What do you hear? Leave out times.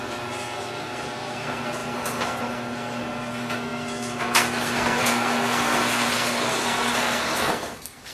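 Electric garage door opener raising a sectional garage door.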